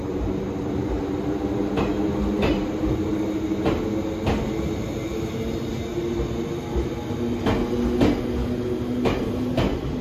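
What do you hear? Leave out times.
A 211 series electric train departing at close range.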